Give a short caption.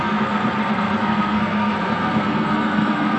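Metal lathe running steadily with a whine of several steady tones, turning a piston while the tool takes about three thousandths of an inch off its top ring groove.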